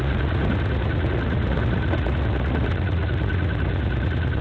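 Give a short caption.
Motorcycle engine running while riding at a steady speed, with loud wind rushing over the microphone.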